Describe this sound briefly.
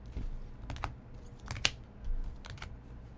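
Hard plastic toploaders holding trading cards clacking against one another as a stack is flipped through by hand: irregular sharp clicks, often in pairs.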